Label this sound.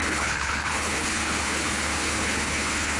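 tractor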